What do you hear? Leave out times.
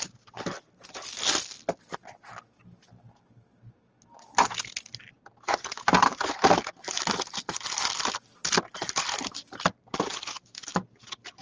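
Cardboard Black Diamond hockey card box being opened and its foil-wrapped packs pulled out and laid on the table, crinkling and clicking in irregular rustling spurts.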